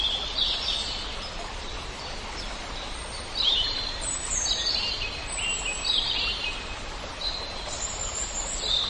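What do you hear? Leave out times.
Small birds chirping and twittering in many short calls over a steady hiss of outdoor ambience.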